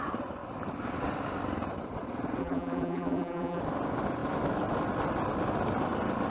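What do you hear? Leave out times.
Motorcycle engine running under way, with wind and road noise.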